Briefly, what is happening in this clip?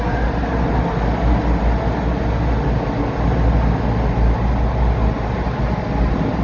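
Thameslink Class 700 electric multiple unit running into the platform.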